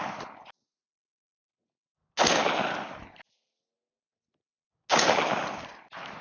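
Single unsuppressed shots from a 16-inch mid-length AR-15 carbine firing PMC .223: the ringing tail of one shot at the start, then two more sharp cracks about two and a half seconds apart, each echoing for about a second. The shots measure about 166.5 dB on a meter a metre to the side of the muzzle.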